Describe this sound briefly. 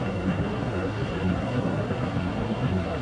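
Coastal container ship's diesel engine running steadily as the ship manoeuvres alongside a quay to berth, a low, even rumble.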